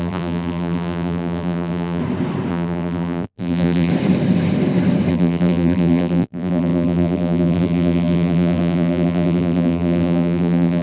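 Tomato and garlic sauce sizzling in a frying pan on a gas stove as it is stirred, over a steady low hum. The sound cuts out abruptly twice, for a split second each time.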